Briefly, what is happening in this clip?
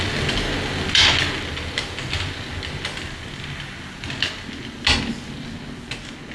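OO gauge model train running along the layout track: a faint steady hum from the rolling stock, with irregular clicks as the wheels cross the rail joints.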